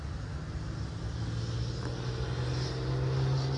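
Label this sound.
engine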